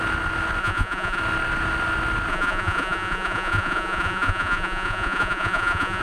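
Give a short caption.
Electric motor and propeller of a Blitz-RC Skysurfer model plane running steadily in flight with a constant whine, heard from the onboard camera, with wind rumbling on the microphone.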